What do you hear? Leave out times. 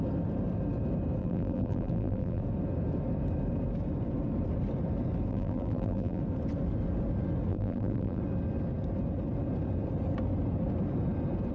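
Cabin noise over the wing of an Airbus A320 on its takeoff run: a loud, steady engine drone with several steady whining tones over a deep rumble.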